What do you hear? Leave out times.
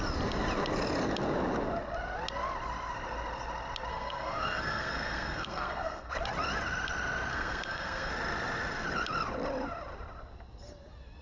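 Brushless electric RC car's motor whining up and down with the throttle, heard from on board.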